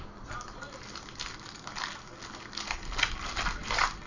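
A sharp tap on the table, then the foil wrapper of a trading-card pack crinkling as it is torn open by hand, the crinkles loudest from about one and a half seconds in.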